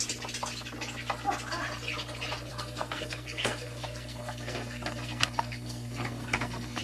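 Small aquarium filter running in a vase betta tank: a steady low hum with irregular small clicks and drips of trickling water.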